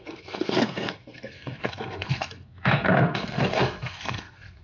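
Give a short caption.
Cardboard box and brown paper packing being torn open and crumpled by hand.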